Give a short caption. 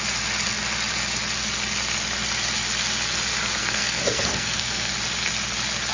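Thin-sliced ribeye frying in oil in a cast-iron skillet, a steady sizzle.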